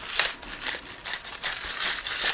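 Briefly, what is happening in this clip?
Hand-twisted spice grinder grinding coarse seasoning: a steady gritty crunching made of many small cracks.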